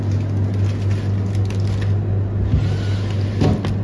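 Plastic snack and ice-cream wrappers crinkling as they are handled at an open chest freezer, with a sharp knock about three and a half seconds in, over a steady low hum.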